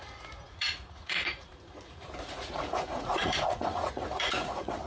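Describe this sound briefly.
A wooden spoon stirring thick mashed potatoes in a nonstick frying pan.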